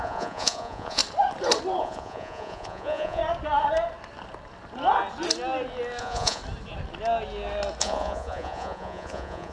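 Indistinct talking from several people, with a few sharp clicks scattered through it.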